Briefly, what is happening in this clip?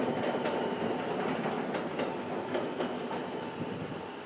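Joshin Electric Railway train crossing a steel girder bridge: a rumble with wheels clacking over the rail joints.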